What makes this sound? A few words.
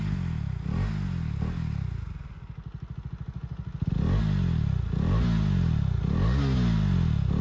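motorcycle engine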